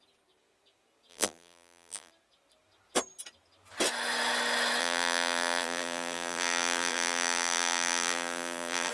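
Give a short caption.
A few sharp taps on steel.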